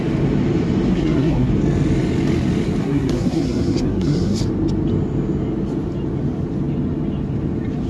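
Car being driven, heard from inside the cabin: a steady low rumble of engine and road noise, with one sharp click about eight seconds in.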